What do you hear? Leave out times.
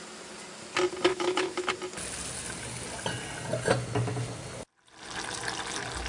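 Pork and fermented bamboo shoot stew simmering in an iron karahi, a steady sizzling hiss.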